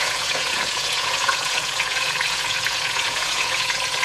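A piece of salted fish (momoni) frying in hot palm nut oil in a pot: a steady sizzle with small crackles.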